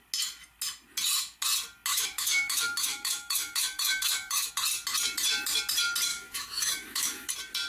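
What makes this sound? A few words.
spoon on pot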